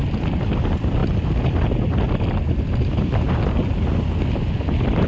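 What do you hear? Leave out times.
Loud, steady wind buffeting the camera microphone of a mountain bike rolling fast down a paved road.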